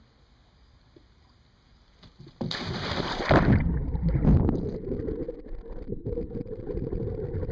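A person plunging into a swimming pool with a loud splash about two and a half seconds in, followed by heavy churning and gurgling water.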